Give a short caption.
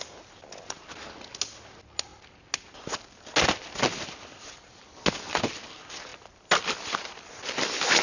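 Camping gear being handled: scattered knocks.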